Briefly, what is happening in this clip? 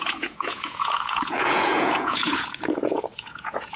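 Close-miked eating sounds: wet chewing and slurping of noodles and pasta, with many sharp mouth clicks, and sips of a cold drink through a straw from a glass jar.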